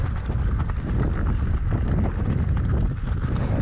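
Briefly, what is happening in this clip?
E-bike jolting over a rocky mountain path: a continuous run of irregular knocks and rattles from the tyres and frame hitting stones, over a steady low rumble.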